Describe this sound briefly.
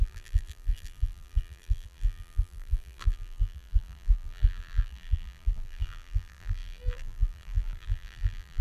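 A 1990 Peugeot Hurricane rigid mountain bike ridden on dirt singletrack, heard from a chest-mounted camera.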